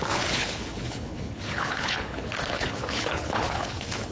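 Paper rustling: a few short rustles as loose sheets, a folder and a small slip of paper are gathered up and handled.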